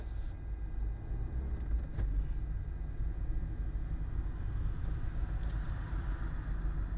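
Low, steady rumble of a vehicle's engine and tyres heard from inside the cab while driving, with two sharp clicks, one right at the start and one about two seconds in.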